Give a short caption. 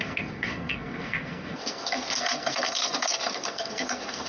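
Benchtop table saw running and cutting veneered door panels.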